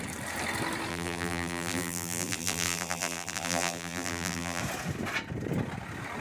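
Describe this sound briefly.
Backhoe loader's diesel engine working under load as its front bucket digs into a gravel heap and lifts it, with stones crunching and scraping against the steel bucket.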